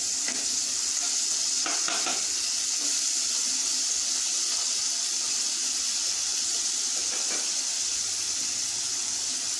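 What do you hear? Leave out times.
Tomato paste and spice masala frying in mustard oil in a kadai: a steady sizzling hiss, with a few faint scrapes and taps of a wooden spatula stirring it.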